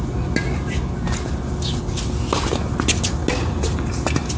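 Tennis rally on a hard court: a few sharp pops of the ball being struck by racquets and bouncing. The loudest comes about three seconds in, the near player's forehand. Under it runs a steady low background rumble.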